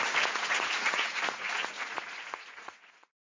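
Audience applauding, the claps thinning out and fading, then cutting off suddenly about three seconds in.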